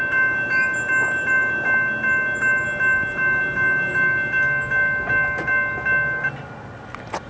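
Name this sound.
warning bell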